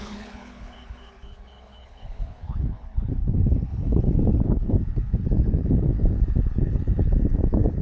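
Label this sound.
drone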